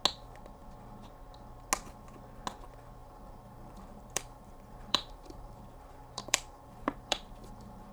Sound effects > Objects / House appliances
A sour slurper bottle opening and closing.